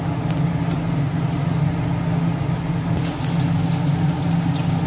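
Besan-battered bottle gourd slices deep-frying in hot oil in an iron kadhai: a steady sizzle that grows brighter about one and a half seconds in and again about three seconds in, with a few light ladle clicks. A steady low hum runs underneath.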